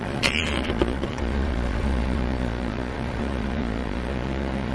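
Steady low hum of room noise, with a brief rustle about half a second in and a few light clicks around a second in.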